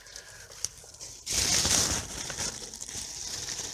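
Rustling and rubbing close to the microphone as the camera is handled and moved about, suddenly loud about one and a half seconds in, with small clicks and knocks mixed in.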